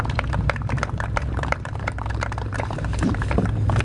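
Scattered applause from a small group: a few people clapping irregularly, over a steady low rumble.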